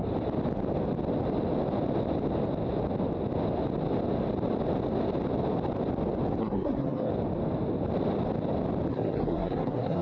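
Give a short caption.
Steady wind rush on the microphone of a motorcycle riding at speed, a low even roar with no change in pace.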